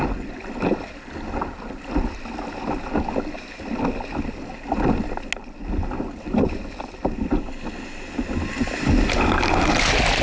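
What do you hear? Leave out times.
Kayak paddle strokes splashing in choppy sea.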